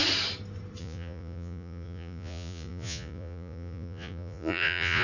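A man's loud, hissing breaths, taken in time with a yoga flow between downward dog and cobra pose: one at the start and another about five seconds in, each about half a second long. A steady low hum runs underneath.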